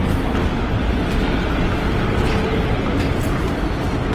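Steady low rumble of a car ferry's engines and hull underway, heard inside the passenger cabin, with a few faint clicks.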